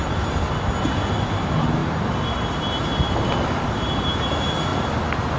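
Steady outdoor urban background noise: a continuous low rumble and hiss with a faint high tone, and a small click about five seconds in.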